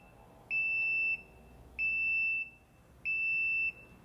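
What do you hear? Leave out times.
A scissor lift's warning buzzer beeping while the lift lowers.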